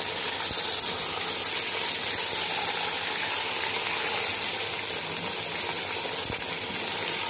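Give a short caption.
Raw chicken pieces sizzling in hot oil with fried onions in a metal pot: a steady hiss that swells as the chicken goes in. A few knocks of the stirring spoon against the pot.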